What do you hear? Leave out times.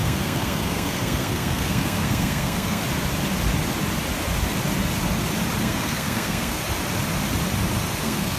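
Waterfall pouring over stepped rock ledges.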